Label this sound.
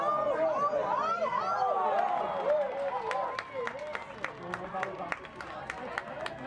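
crowd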